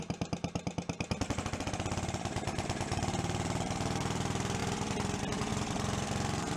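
Small air-cooled single-cylinder "thumper" engine, its carburettor freshly adjusted after revival. It idles with slow, distinct firing beats, then is revved up about a second in and held at the higher speed.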